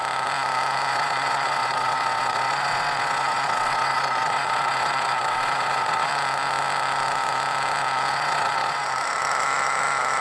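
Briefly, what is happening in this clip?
Hobao Mach two-stroke nitro engine idling steadily with the truggy on a stand, on its first break-in tank and set rich as the manual calls for.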